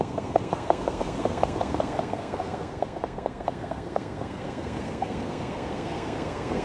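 Alvey sidecast reel ticking rapidly and evenly as line is wound in against a hooked fish, stopping about halfway through. Surf washes steadily underneath and swells near the end as a wave breaks.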